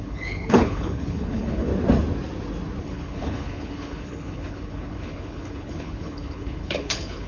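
Inside a C151A MRT train: a steady low hum with a couple of loud knocks about a half and two seconds in, and a lighter click near the end.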